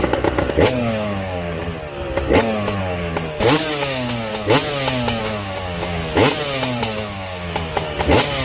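Yamaha YZ250 single-cylinder two-stroke dirt bike engine running on its first start after a top-end rebuild, blipped about six times. Each rev rises sharply, then winds slowly back down toward idle.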